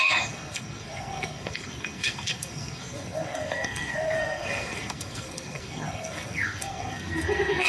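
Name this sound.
livestock animal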